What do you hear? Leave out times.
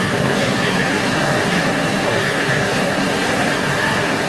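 Large Caterpillar diesel generator engine running steadily.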